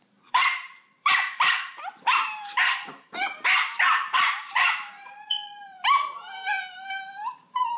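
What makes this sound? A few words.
dog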